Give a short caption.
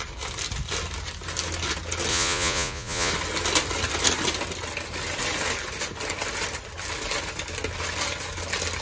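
Packing paper crinkling and rustling continuously as it is unfolded by hand to unwrap a porcelain teacup.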